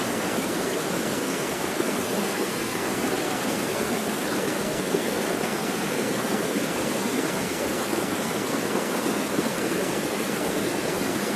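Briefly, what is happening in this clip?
Rocky mountain stream rushing steadily over stones.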